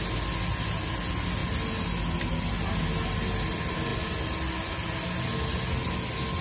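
Pantograph engraving machine's high-speed spindle running steadily as its cutter engraves letters into a metal name plate: a constant whine over an even hiss.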